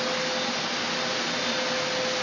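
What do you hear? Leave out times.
DingTec ZL3000-S high-frequency welding machine running while it seams PVC banner.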